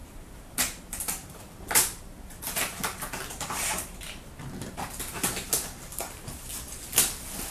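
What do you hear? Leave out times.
Sealed trading-card box and foil packs being handled and opened.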